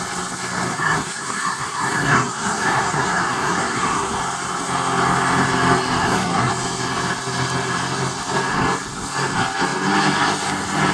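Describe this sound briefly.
Steady drone of a running vehicle: a low hum with a hiss over it.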